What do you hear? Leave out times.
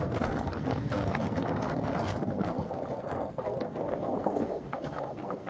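Flat-bottom aluminium jon boat running near full throttle, its 30 hp Tohatsu three-cylinder outboard at about 5800 rpm, under a steady rush with the hull slapping the chop in quick, irregular knocks.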